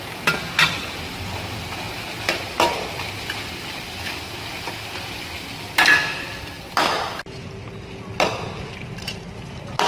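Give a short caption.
Black spatula stirring and scraping a metal wok of frying cauliflower and meat, with sharp knocks and scrapes in bursts over a steady sizzle.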